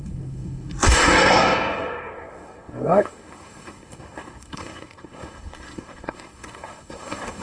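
A single .357 Magnum shot from a Chiapa Rhino revolver fired into a ceramic rifle plate a few feet away. The crack comes about half a second in and its echo dies away over about a second. Faint footsteps follow.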